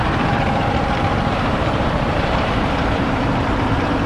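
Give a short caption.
Tractor engine running steadily, turning a wheat thresher through its PTO shaft, with the thresher's machinery running along with it.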